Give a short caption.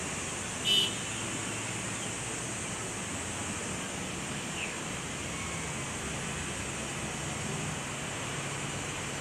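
Steady, even outdoor ambience of distant traffic and surf.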